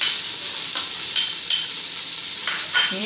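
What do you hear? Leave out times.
Chopped onions frying in hot oil, a steady sizzle, with occasional sharp clicks as a plastic spoon scrapes thick yogurt from a bowl onto raw chicken.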